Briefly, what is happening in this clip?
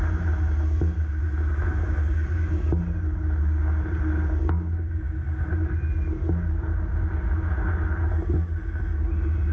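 Heavy machinery running steadily while a diving stage is lowered toward the water: a loud, deep rumble with a faint steady hum above it and a few light knocks.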